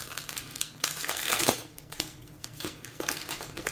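Foil wrapper of a Panini Prizm football card pack crinkling as it is torn open, loudest about a second in, then light clicks and rustles as the cards are handled.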